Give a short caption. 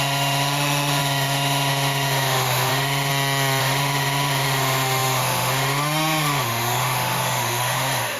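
Large two-stroke chainsaw with a long bar revved in a series of short throttle blips.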